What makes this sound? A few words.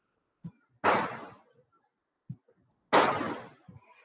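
bang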